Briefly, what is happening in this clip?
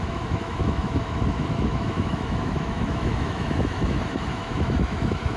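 Cooling fans of a Dell Compellent SCV2020 storage array running with a steady whir, a few faint steady tones in it.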